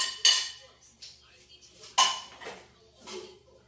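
Metal spoons and forks clinking against ceramic bowls during a meal: sharp ringing clinks, the loudest at the very start, about half a second in and just after two seconds, with softer clinks between.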